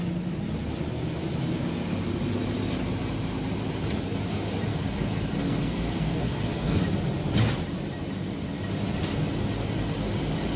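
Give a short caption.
Bus engine and road noise heard from inside the moving bus.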